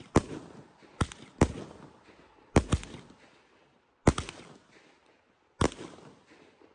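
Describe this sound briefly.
A 25-shot consumer firework cake firing shot after shot.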